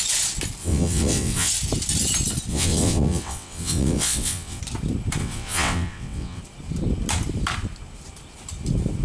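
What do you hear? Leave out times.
Irregular knocks, clicks and scraping from hand work on a window frame during a window replacement, over an uneven low rumble.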